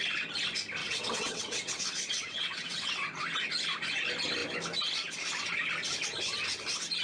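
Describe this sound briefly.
A flock of budgerigars chattering without a break, a dense mix of high warbles, chirps and squawks.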